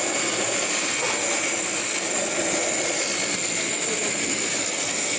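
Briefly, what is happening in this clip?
Electric grinding machine running steadily, a continuous whine made of several steady tones.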